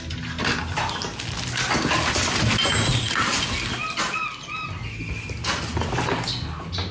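Rustling and clattering of small plastic toys and shredded paper being handled on a cluttered table, busiest about two and a half seconds in, with a few short high squeaks a little after the middle.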